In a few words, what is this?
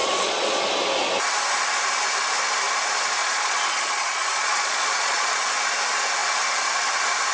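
motor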